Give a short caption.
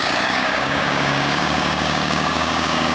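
John Deere 8100 tractor's six-cylinder diesel engine working steadily while pushing grass silage with a front silage fork.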